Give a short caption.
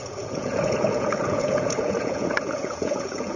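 Scuba diver breathing through a regulator underwater.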